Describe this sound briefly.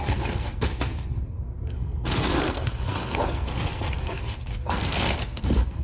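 Packaging rustling and crinkling in irregular stretches, with a few sharp knocks, as goods are handled on a store shelf, over a steady low hum.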